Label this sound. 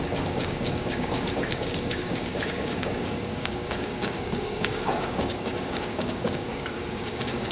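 resin brush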